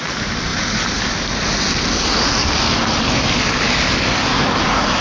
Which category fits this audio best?
Soundscapes > Urban